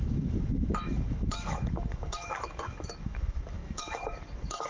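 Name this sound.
spatula on pan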